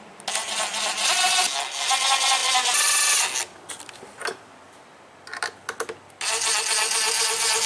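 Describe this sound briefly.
Craftsman brushless cordless drill driving screws into the door lock's latch plate.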